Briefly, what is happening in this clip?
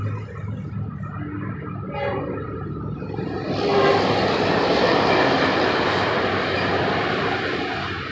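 Tri-Rail commuter train with bi-level coaches passing through a road crossing.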